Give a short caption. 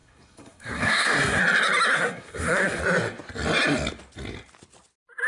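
Horses whinnying: a string of separate high, wavering calls.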